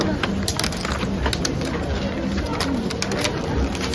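Sheet of wrapping paper rustling and crinkling as a box is wrapped by hand, with a string of short sharp crackles as the paper is folded and lifted.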